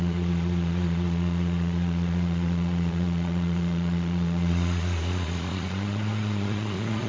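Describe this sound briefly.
Turbocharged BMW M20 straight-six in an E30 race car running steadily at part throttle.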